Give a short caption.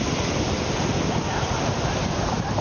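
Ocean surf and wind buffeting the microphone, a steady rushing noise without pause.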